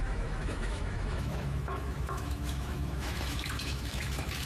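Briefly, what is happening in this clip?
An owl bathing in a shallow bowl of water, flapping and dunking itself: a run of small, irregular splashes and drips.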